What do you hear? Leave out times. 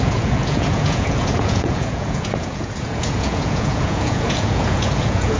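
Steady rain falling on a wet street and parked cars, with scattered sharp taps of single drops landing close by.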